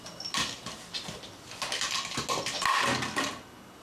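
Empty plastic Coca-Cola bottle batted by a cat, clattering and skittering across the floor: a quick run of hollow knocks from about half a second in, the loudest near three seconds in, stopping shortly after.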